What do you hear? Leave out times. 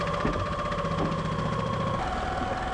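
Rebuilt Jabsco 36600 belt-driven diaphragm shower sump pump running on test, its electric motor humming steadily with a rapid even chugging from the diaphragm.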